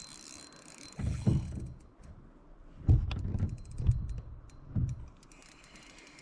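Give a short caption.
Fishing reel ratcheting in short spells while a hooked fish is played and reeled in. Several dull thumps come between the spells.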